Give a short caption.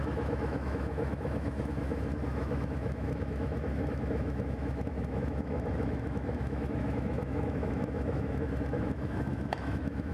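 Kawasaki Z1000 inline-four engine running on the move at low city speed, heard from the rider's own bike.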